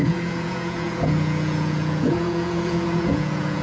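Bambu Lab X1 Carbon 3D printer running a print at Standard speed, its stepper motors whining in several steady tones that jump to new pitches about once a second as the print-head moves change. The printer has no silent stepper drivers, so the motors audibly sing the frequencies of their moves.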